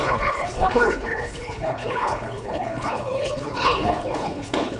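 A group of girls' voices chattering and calling out over one another, with a few sharp clicks along the way. The voices get louder and higher near the end.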